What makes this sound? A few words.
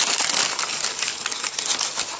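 paper bag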